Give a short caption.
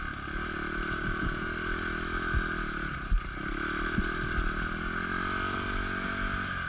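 Honda CRF250X's single-cylinder four-stroke engine pulling at low speed on the trail, its pitch rising and falling with the throttle. Knocks and clatter from the bike bouncing over rough ground.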